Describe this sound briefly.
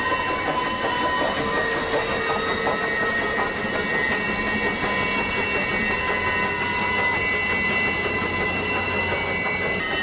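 A steam train running past along the track: a steady, loud rumble and rail rattle with a steady high squealing tone over it.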